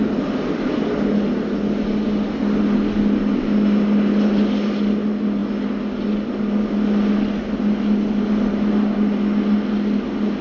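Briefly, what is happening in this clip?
Boeing 777-300ER's GE90-115B turbofan engines running at low taxi power as the jet taxis, a steady whine-and-rush with a strong constant low hum, slowly growing louder.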